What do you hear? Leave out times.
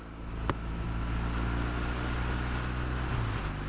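Kawasaki W800's air-cooled parallel-twin engine running steadily under way, heard from the rider's seat.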